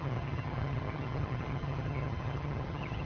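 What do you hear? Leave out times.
Onboard sound of a radio-controlled Cessna 182 model aircraft in flight: its engine running with a steady low hum under the rush of air over the camera.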